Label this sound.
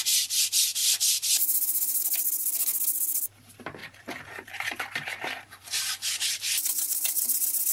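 scouring pad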